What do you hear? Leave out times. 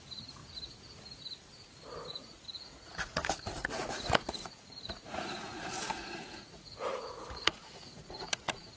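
Woodland ambience.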